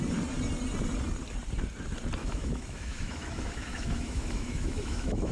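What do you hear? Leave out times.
Knolly mountain bike riding fast down dirt singletrack: tyres rolling over dirt and roots, with a steady rumble, many small rattles and clicks from the bike, and wind buffeting the action-camera microphone.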